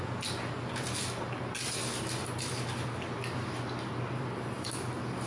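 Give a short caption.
Close-up eating sounds: soft chewing of cheesecake with a few short scrapes and clicks of a spoon on a paper plate, over a steady low hum.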